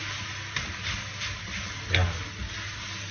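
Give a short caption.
Stir-fry sizzling in a metal frying pan as a wooden spatula turns glass noodles, bacon and pechay, with a steady frying hiss and scattered sharp knocks and scrapes of the spatula against the pan.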